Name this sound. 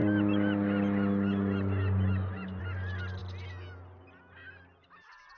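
siren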